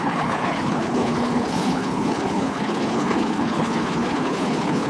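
A pack of BriscaF1 stock cars racing, their V8 engines running together as a loud, steady blend of engine noise.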